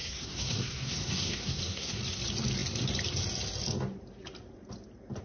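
Kitchen faucet running into a stainless steel sink as hands are rinsed under the stream. The water shuts off suddenly about three and a half seconds in, followed by a few light clicks.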